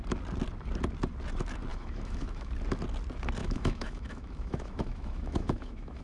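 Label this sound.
footsteps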